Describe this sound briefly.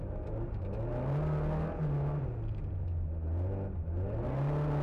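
Škoda 105 rally car's rear-mounted four-cylinder engine heard from inside the cabin, revving hard through the gears on a slalom run.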